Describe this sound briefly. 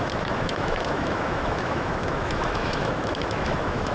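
Small wood campfire crackling, with scattered sharp pops over a steady rushing noise.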